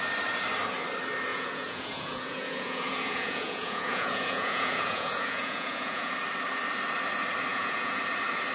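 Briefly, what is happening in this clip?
Handheld hair dryer running continuously, blowing air across wet acrylic paint on a canvas to spread it. A thin steady whine rides over the rush of air, which swells and dips slightly as the dryer is moved about.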